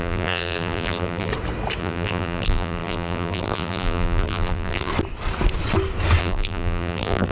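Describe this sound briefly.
Eating sounds: biting, chewing and tearing a piece of braised meat, with many small wet, sticky clicks.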